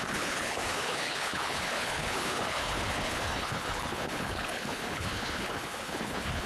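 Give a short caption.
Steady rush of flowing water, a stream running.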